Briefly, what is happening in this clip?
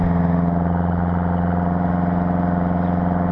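Stock exhaust of a Mazda 3 MPS's turbocharged 2.3-litre four-cylinder, heard up close at the tailpipe: a steady drone while cruising.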